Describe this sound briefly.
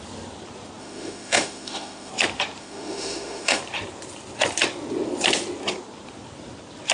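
Hand hedge shears snipping a ligustrum shrub.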